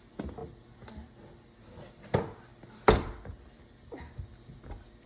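A few separate knocks and thumps from a cardboard box and a toddler's hands bumping against wooden kitchen cabinets, the loudest about three seconds in.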